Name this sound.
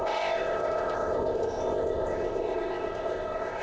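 train horn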